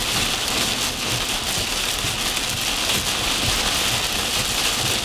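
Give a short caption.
Heavy, blinding rain pounding steadily on a vehicle's windshield and roof, a dense patter of drops heard from inside the vehicle.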